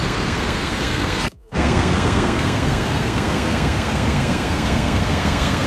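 Loud, steady rush of a waterfall, river water pouring fast between boulders. The sound cuts out for a fraction of a second just before one and a half seconds in.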